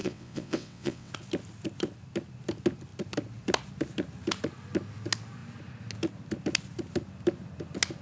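Two people clapping their hands in quick, uneven claps, several a second and out of step with each other.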